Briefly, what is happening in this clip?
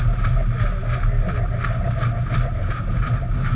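Wind buffeting the microphone over water rushing along the hull of a racing yacht under sail, a steady rumble and hiss.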